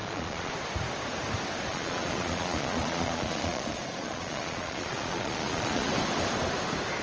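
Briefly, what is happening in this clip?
Sea waves breaking and washing up the beach.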